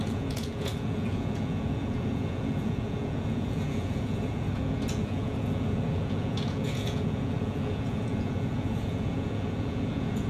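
Steady rumble of engine and road noise inside a semi-truck cab on the move, with a few faint clicks over it.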